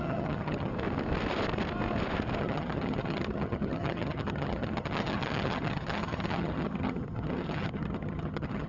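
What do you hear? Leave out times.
The Kawasaki 750SS two-stroke jet ski engine of a homemade aluminum jet boat running at a steady speed, with one even engine note. The rush of water around the hull is heard along with it.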